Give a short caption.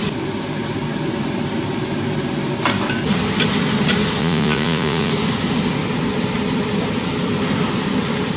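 Stir-frying in a hot wok.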